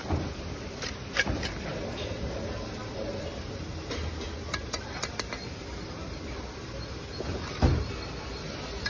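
Steel trowel scraping and clinking in wet mortar as mortar is scooped from a tub and spread onto clay bricks, with bricks set down on the wall. Short irregular clicks and scrapes throughout, and a louder dull knock about eight seconds in.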